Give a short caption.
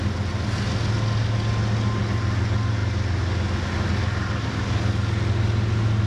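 Union Pacific manifest freight train passing at close range.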